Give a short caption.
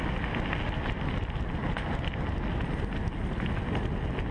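Steady wind buffeting on a moving action camera's microphone during a mountain-bike ride, mixed with the rolling noise of the bike's tyres on gravel and dirt trail.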